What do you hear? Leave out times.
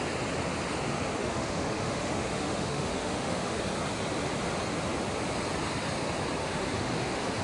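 A waterfall on the glacier-fed Sunwapta River: a loud, steady rush of falling water.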